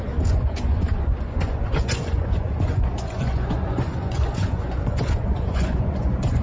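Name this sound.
footsteps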